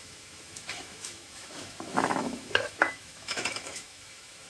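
Glass spice jars and a spoon being handled: a few light clicks and knocks, a louder scraping rattle a little after two seconds in, and a quick run of small ticks about a second later.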